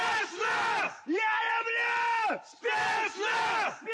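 Men of a special forces unit shouting their military chant in call and response: a series of loud, drawn-out shouted words, the longest lasting over a second, with short breaks between them.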